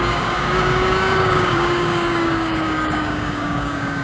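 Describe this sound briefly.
Honda CBR600RR inline-four engine running at high revs through a string of corners.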